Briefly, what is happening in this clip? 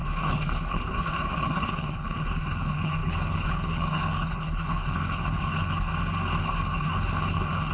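Off-road motorcycle engine heard from the bike itself.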